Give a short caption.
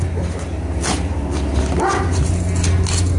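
Scattered short scraping clicks of a long-handled lawn edger cutting into turf along a bed edge, over a steady low hum.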